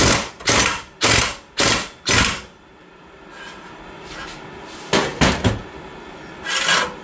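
Ratchet wrench clicking through five quick strokes about half a second apart, tightening the nut that holds the cooling fan onto an air-cooled VW alternator shaft, followed by a few more short mechanical clicks near the end.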